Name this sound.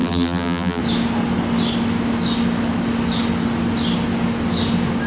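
bird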